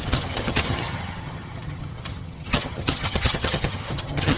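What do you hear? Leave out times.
Two bursts of rapid automatic fire from a blaster, each a quick run of sharp shots.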